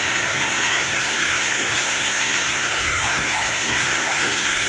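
Heavy rain pouring onto a flooded road, a dense steady hiss that does not let up.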